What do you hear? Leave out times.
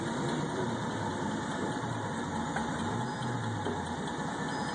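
Clark forklift's engine running steadily.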